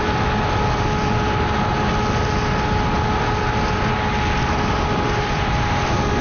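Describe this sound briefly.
Motor and propeller of an RC model airplane heard from its onboard camera, humming at one steady pitch with the throttle held constant, over heavy wind rush on the microphone.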